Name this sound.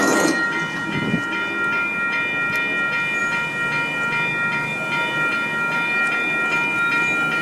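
crossing bell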